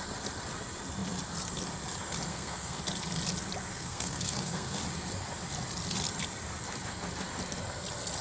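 Tap water running steadily into a utility sink while a foam air filter is worked and squeezed under the stream.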